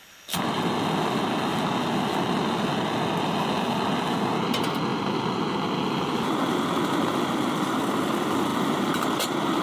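Backpacking canister gas stove lit with a sharp click about half a second in, its burner then hissing steadily at full flame to heat a pot of water. A metal pot clinks onto it midway, with a couple more clinks near the end, and the hiss cuts off near the end.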